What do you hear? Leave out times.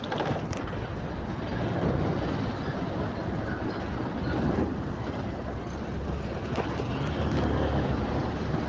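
Road traffic heard from inside an open-sided auto-rickshaw: a steady mix of engine running, tyre and wind noise, with motorcycles, cars and trucks close by.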